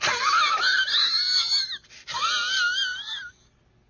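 A man's high-pitched, wavering whimpering wail, drawn out twice with a short break between.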